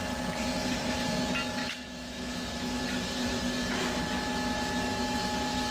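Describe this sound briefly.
Steady running of powder coating booth equipment, with several steady hum tones.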